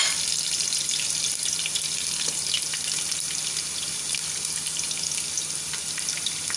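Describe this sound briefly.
Sliced red onions frying in a cup of hot oil: a steady sizzling hiss with dense fine crackling, the onions freshly put in and not yet browning.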